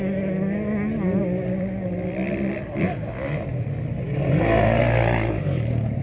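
Off-road race motorcycle engines running on a dirt course. A steady engine note comes from up the track, then about four and a half seconds in a bike passes close by, louder and fuller. Near the end there is a short rising rev.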